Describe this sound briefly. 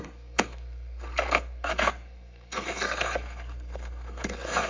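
A utensil working the built-up frost inside a freezer: two sharp taps.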